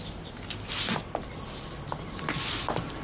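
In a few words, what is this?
broom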